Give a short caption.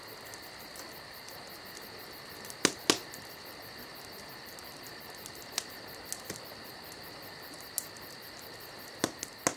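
Insects chirping steadily in a high, fast trill, with a few sharp clicks scattered through.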